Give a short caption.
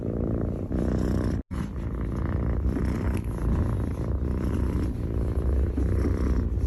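A long-haired black-and-white cat purring continuously in a low rumble.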